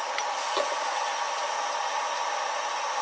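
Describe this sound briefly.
Food frying in a pan, with scattered crackles and pops from the hot oil, over the steady whir of a kitchen range hood fan.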